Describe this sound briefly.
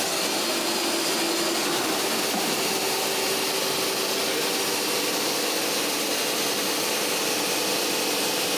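CNC router running with its cut finished: a steady rushing air noise from the machine.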